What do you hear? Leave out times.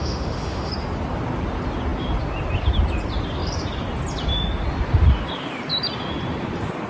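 Small songbirds chirping and twittering with many short calls throughout.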